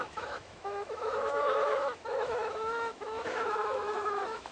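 Chickens calling: a run of drawn-out, steady-pitched calls, several of them a second or longer.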